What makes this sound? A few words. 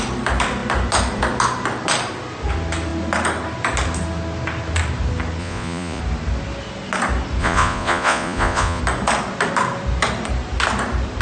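table tennis ball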